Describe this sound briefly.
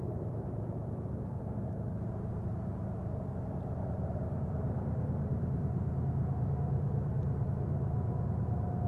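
BNSF diesel locomotives working a train up a grade.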